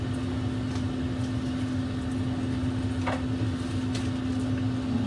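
Steady mechanical hum with a constant low tone, with a couple of faint taps about midway.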